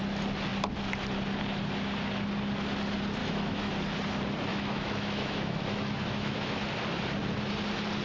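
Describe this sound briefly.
Wind on the microphone and rushing water from a boat under way.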